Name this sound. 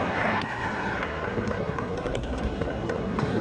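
kiai shout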